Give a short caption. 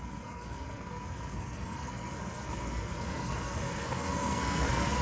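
Freight train approaching and passing close by.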